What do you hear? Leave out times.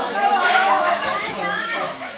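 Chatter of a group of people talking over one another, several voices overlapping.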